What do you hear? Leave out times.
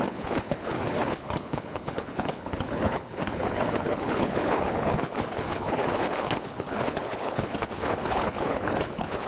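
Aerial fireworks shells bursting in quick succession, a continuous run of booms and crackle with many sharp bangs close together.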